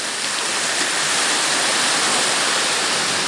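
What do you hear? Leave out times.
Sea waves breaking and washing up a sandy beach.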